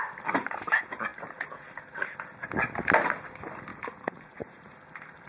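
Small dog barking: a loud bark right at the start and another burst of barking about three seconds in, with scattered short knocks and scuffles between that fade out near the end.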